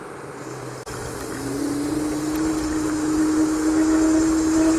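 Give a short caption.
Ninebot Max G30 electric scooter's hub motor whining steadily under way, with tyre and wind noise.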